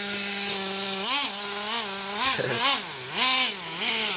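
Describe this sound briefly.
Small nitro-fuelled engine of a radio-controlled monster truck buzzing as the throttle is blipped.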